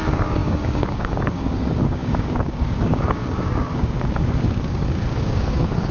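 Yamaha MT-15's single-cylinder engine running at road speed under heavy wind noise on the microphone. The engine note drops right at the start as the bike slows from about 100 km/h.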